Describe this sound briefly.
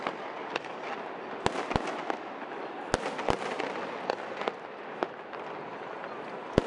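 Aerial fireworks shells bursting in sharp bangs, mostly in pairs.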